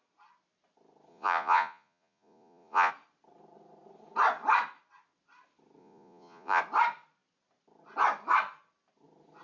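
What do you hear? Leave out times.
Small poodle growling low.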